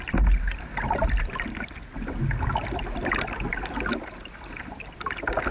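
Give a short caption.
Kayak paddle strokes in calm water.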